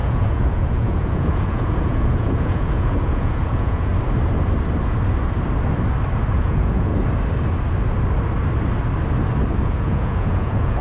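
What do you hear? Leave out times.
Steady street traffic noise: a continuous low rumble that stays at an even level throughout.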